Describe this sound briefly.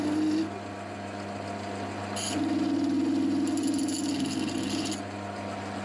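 Metal lathe running with an aluminium pulley spinning in the chuck, while a small Dremel saw blade on a bearing, held in pliers, is pressed against the pulley to roll a stippled grip into it: a buzzing whir over the lathe's steady hum, in two stretches.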